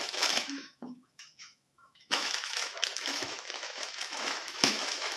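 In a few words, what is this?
plastic packaging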